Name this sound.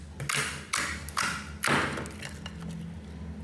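slime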